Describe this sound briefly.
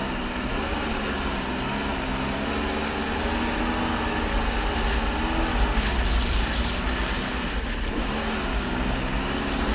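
Kawasaki JS550 stand-up jet ski's two-stroke twin engine running under way, its pitch repeatedly rising and falling with the throttle.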